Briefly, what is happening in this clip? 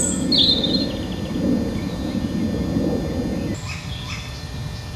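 Woodland birdsong: many short high chirps and trills from small birds.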